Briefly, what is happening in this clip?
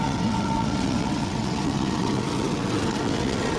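Union Pacific double-stack intermodal freight train passing.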